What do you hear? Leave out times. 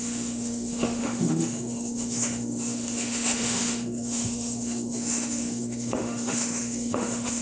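Kitchen knife cutting through the white pith of a citron into cubes on a plastic cutting board, with a few sharp knocks of the blade on the board, over a steady hum and hiss.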